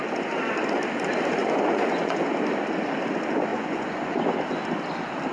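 Steady, even street noise heard on the move while riding along a city bike lane: rolling and traffic noise with no distinct events.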